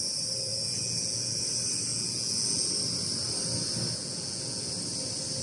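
Steady high-pitched insect chorus, like cicadas, running without a break, with a faint low rumble beneath it.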